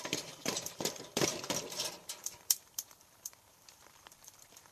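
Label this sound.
rustling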